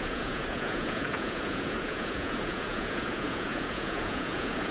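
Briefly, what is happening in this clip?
Steady rush of a fast glacial meltwater river's white water, growing slightly louder.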